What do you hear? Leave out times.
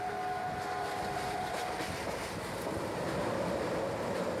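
Moving train's wheels and carriage running on the rails with a steady rumble and clatter.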